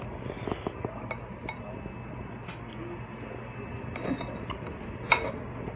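Scattered clinks and light knocks of dishes and cutlery at a dinner table, with one sharp, loud clink a little over five seconds in.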